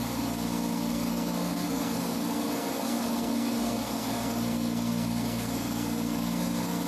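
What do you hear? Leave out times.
Electric hammer mill running steadily while grinding grain into meal: a loud, constant drone with a rushing noise over it.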